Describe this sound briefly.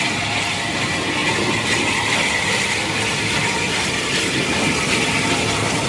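Unrebuilt Bulleid Battle of Britain class three-cylinder steam locomotive moving slowly past, with a steady hiss of steam from around its cylinders.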